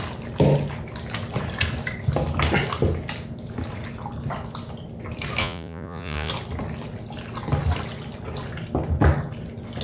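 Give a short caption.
A hand kneads chicken pieces in a thick, wet marinade in a plastic container, making soft wet squelches and small sticky clicks.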